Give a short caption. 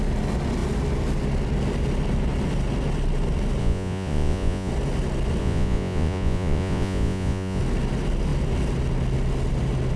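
1965 Porsche 356C 1600 SC's air-cooled flat-four engine running steadily at freeway cruising speed, heard from inside the cabin together with road and wind noise.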